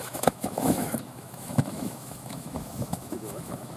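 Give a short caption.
Indistinct voices of rugby players calling out across an open field, with occasional short knocks and thumps from contact work.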